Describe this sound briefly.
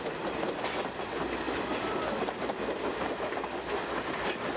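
Norfolk and Western 611, a Class J 4-8-4 steam locomotive, blowing its steam whistle in blasts: a short one.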